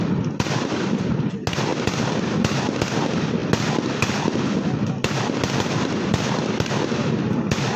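Massed small-arms fire on a training range: gunshots from many weapons crackling and overlapping almost without pause, with sharper single reports standing out about once a second.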